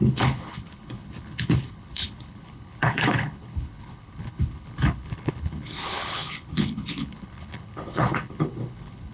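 Scattered clicks and taps of small hard objects being handled on a wooden table, with a short rustle about five and a half seconds in.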